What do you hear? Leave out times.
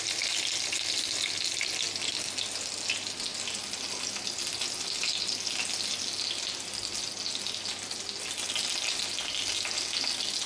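Crumbed garfish fillets shallow-frying in extra virgin olive oil in a stainless steel frying pan, crisped and nearly done: a steady sizzle with constant fine crackling that swells and eases a little a few times.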